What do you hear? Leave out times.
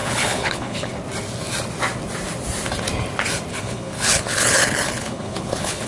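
A sheet of dried Titebond II wood glue being peeled by hand off a vinyl LP's grooves: faint crackling and rustling of the rubbery film as it lifts.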